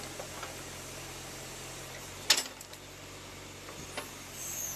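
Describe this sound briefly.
John Deere 310A backhoe's engine running steadily while the bucket digs at a stump.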